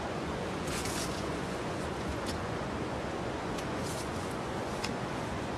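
Footsteps and leaves rustling as someone walks through forest undergrowth, with a longer brush about half a second in and a few short ones later, over a steady rushing hiss.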